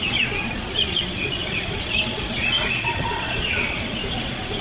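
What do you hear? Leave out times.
Dusk ambience: many small birds chirping and twittering over a steady high insect drone.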